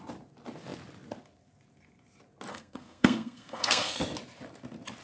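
Bubble wrap and a cardboard toy box rustling and crinkling as the box is handled and pulled free, with a pause partway through. A sharp knock about two and a half seconds in is followed by a burst of louder rustling.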